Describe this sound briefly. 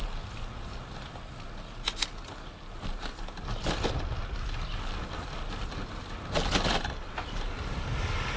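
Wind buffeting the microphone of a camera on a moving bicycle, with a steady low rumble from the tyres on the pavement.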